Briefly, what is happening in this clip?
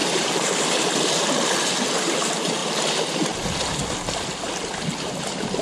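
Small waves lapping and splashing against shoreline rocks: a steady wash of water that swells and eases.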